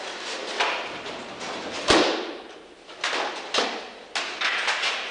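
Practice sticks striking wooden shields and armour in stick-fighting sparring: a run of sharp irregular knocks, about seven, with the loudest a deep thud a little over one and a half seconds in.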